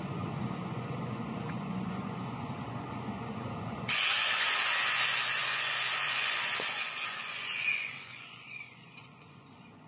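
Corded circular saw starts about four seconds in and cuts through a wooden board for about three seconds, loud and hissing; when it is released the blade spins down with a falling whine that fades out. Before the cut there is only a low steady background noise.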